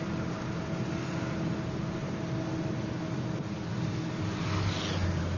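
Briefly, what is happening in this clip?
Truck engine running and road noise heard inside the cab while driving through city traffic, with a steady hum. Several passing vehicles rush by, and a horn toots briefly in the traffic.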